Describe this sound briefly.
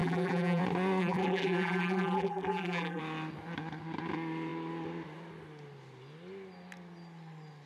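Opel Kadett GSi rally car's four-cylinder engine at full throttle, its pitch climbing and dropping again and again through gear changes and lifts.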